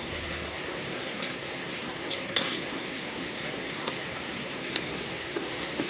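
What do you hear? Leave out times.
Eating rice by hand: faint scattered clicks and smacks of chewing and of fingers mixing rice on a banana leaf.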